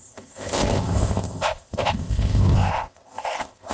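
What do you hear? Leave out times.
Irregular knocks, scrapes and rustles of a red-bellied woodpecker pecking and shuffling through seed on a wooden tray feeder right by the microphone.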